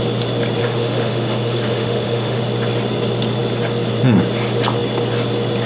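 Steady low room hum with a few faint clicks, and a short "mmm" of someone savouring food about three and a half seconds in.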